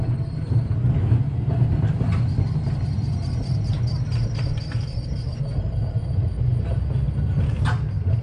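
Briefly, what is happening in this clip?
Vintage double-deck electric tram running along street track: a steady rumble of wheels on rail, with irregular clicks and knocks over the rail joints.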